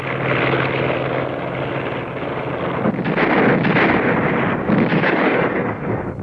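Battle sound track: a steady engine drone, joined about two and a half seconds in by a dense rush of artillery and gunfire that cuts off near the end.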